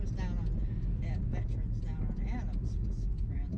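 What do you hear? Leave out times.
Steady low rumble of a car's engine and tyres heard from inside the cabin while driving, with voices talking over it now and then.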